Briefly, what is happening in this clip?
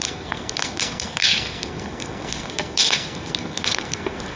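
Wood fire in an open fire pit crackling, with sharp irregular snaps and pops.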